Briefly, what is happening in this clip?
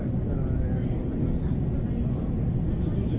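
Airport apron bus driving across the apron, heard from inside the cabin.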